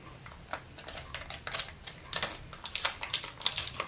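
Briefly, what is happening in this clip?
Plastic film on a tray of olives being cut open with a knife and pulled off: quiet crinkling and tearing of thin plastic with many small clicks.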